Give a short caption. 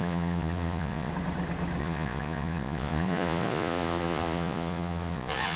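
A 2001 Dodge Ram 1500's 5.9-litre Magnum V8 starts and idles, blipped up a couple of times.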